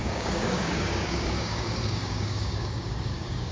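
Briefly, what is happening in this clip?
Road traffic passing on a wet street: the hiss of car tyres on wet asphalt swells and fades as about four cars go by, over a steady background of traffic noise.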